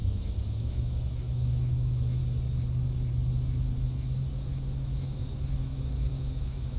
Chomeijicho, Omihachiman, Shiga Prefecture, Japan - Along Biwako near Chomeiji
Boats, personal watercraft, cicadas, and sounds from a nearby small temple a few hundred meters west of Chomeiji Port. Recorded on August 13, 2014 with a Sony M10 recorder, builtin mics facing Lake Biwa.
Omihachiman, Chomeijicho 県道25号線